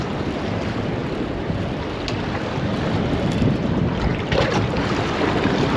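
Wind buffeting the microphone over the sound of the sea around a drifting boat, with a sharp click about two seconds in and a louder knock a couple of seconds later.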